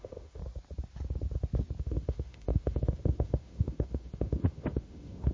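Low, irregular thuds of a horse's hooves on sand arena footing as it canters close past, several beats a second.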